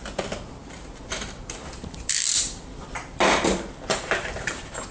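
A small cardboard box being opened by hand: a short scraping hiss about two seconds in as the seal is slit, then a sharp crack a second later as the lid tears free. Small taps and rustles of the cardboard run between them.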